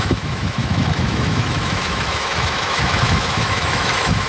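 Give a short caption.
Engine of an old military-style open jeep idling, a low uneven rumble.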